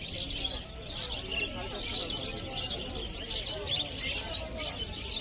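Many caged pet birds chirping over one another in a steady, busy chatter, with people's voices talking underneath.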